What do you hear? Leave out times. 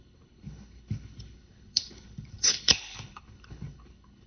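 Knife and fork scraping and clinking against a plate while cutting a steak, in short scattered bursts with quiet gaps between.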